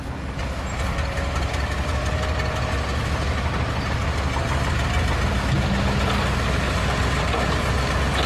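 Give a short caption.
Heavy diesel earthmoving machinery running steadily, with scattered clanks and knocks.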